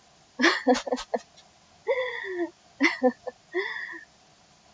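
A woman's breathy, wordless vocal sounds in four short bursts.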